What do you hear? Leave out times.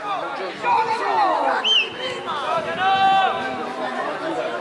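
Several voices shouting and chattering on and around a football pitch: players and spectators calling out over one another.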